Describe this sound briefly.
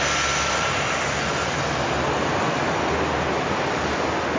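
Boeing 777 jet engines running as the airliner taxis, over a steady rushing background.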